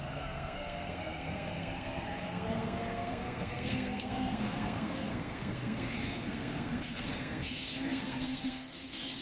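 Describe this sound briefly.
Sydney Trains Tangara double-deck electric train moving past close by, its traction motors giving a whine that rises in pitch as it gathers speed.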